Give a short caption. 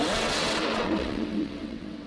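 Lamborghini Huracán's V10 free-revving through a Ryft titanium exhaust. As it opens, a rev is falling back.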